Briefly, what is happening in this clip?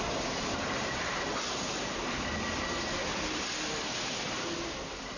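The 1904 Tees Cottage two-cylinder Woolf compound rotative beam engine running in steam, a steady mechanical rumble and clatter.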